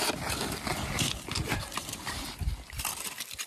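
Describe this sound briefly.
Irregular splashes, scrapes and knocks at a hole in the ice as a large northern pike is landed by hand.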